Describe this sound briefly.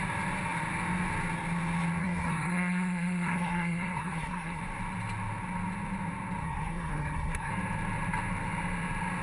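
Mazda MX-5 Cup race car's four-cylinder engine running hard at racing speed, a steady loud drone heard from inside the open-top cockpit.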